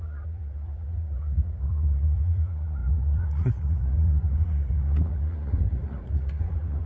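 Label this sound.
goose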